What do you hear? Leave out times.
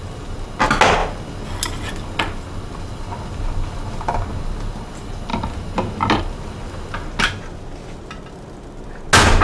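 Dishes and a pot being handled: scattered light clinks and knocks.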